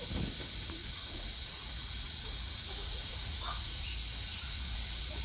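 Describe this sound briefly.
Steady chorus of insects making a shrill, unbroken drone at two high pitches, with a few faint soft knocks underneath.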